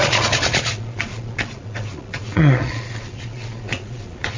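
Palms rubbing together, wet with a runny post-shave balm: a rapid swishing in the first second. Then come a few light ticks and a brief soft sound as the balm is pressed onto the face.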